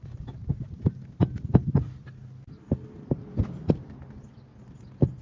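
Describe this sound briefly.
Hands working plastic pipe fittings and green hose onto a barbed nipple.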